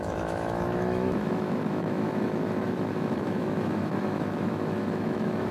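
Motorcycle engine with a newly fitted exhaust, which he calls mild and sweet rather than ear-splitting. The revs rise for about the first second and a half, then hold steady at cruising speed over wind rush.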